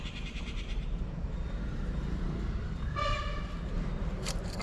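Two drawn-out animal calls: a long one at the start and a short one about three and a half seconds in. Near the end comes a quick run of sharp clicks and taps from handling, over a steady low rumble.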